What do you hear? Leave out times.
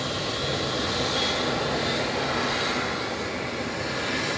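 Boeing 777-300ER's two GE90-115B turbofan engines spooling up to takeoff thrust on the takeoff roll. The jet noise builds steadily, with a whine rising in pitch.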